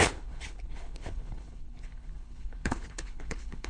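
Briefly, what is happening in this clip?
A deck of tarot cards being shuffled by hand.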